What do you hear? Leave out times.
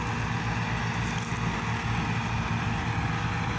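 Two diesel farm tractors hitched in tandem, one an Al-Ghazi, running steadily under heavy load while hauling a loaded sugarcane trolley.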